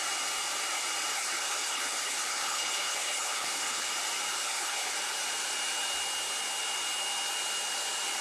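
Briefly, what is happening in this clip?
Handheld hair dryer running steadily, a continuous rush of air with a faint high whine over it.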